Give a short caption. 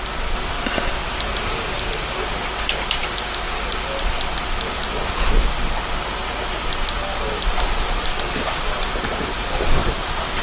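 Scattered clicks of a computer keyboard and mouse, some in small quick clusters, over a low steady background hiss.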